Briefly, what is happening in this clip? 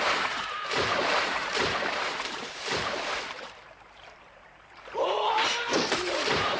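Heavy splashing and thrashing in water in several loud bursts, with men shouting and crying out among the splashes.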